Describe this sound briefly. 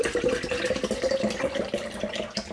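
Tomato juice being poured from plastic bottles into a glass pitcher, in two pours.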